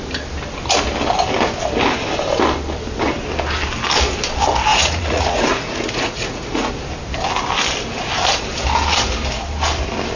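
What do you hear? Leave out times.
Saltine crackers being bitten and chewed, a string of sharp crisp crunches.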